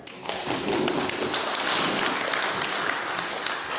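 Audience applauding: dense clapping that swells quickly, holds, and tapers off near the end.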